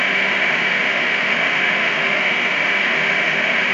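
Steady hiss with a low electrical hum and a thin, high, constant whine: the background noise of the recording itself, with no other sound.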